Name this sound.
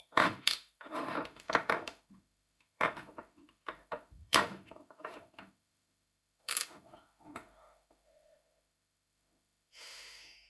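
Lego bricks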